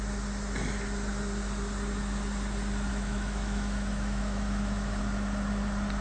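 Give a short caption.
Steady hum and hiss of a heritage steam train standing at the platform, with steam drifting from its 0-6-0 pannier tank engine.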